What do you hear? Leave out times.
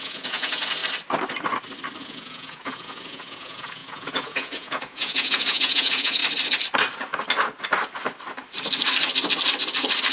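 Wet rusty steel saw parts are tipped from a rust-removal soak into a tray, with liquid splashing and metal parts clattering.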